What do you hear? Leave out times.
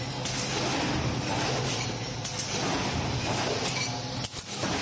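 Transfer stamping press line running.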